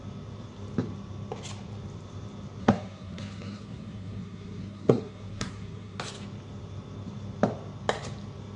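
A hand mixing and dividing moist ground spice paste on a plate, making about a dozen irregular sharp clicks and taps of fingers against the plate. A steady low hum runs underneath.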